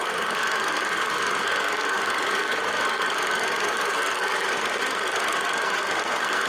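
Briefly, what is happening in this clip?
An 8mm film projector running: a steady mechanical whir with a constant whine and even hiss.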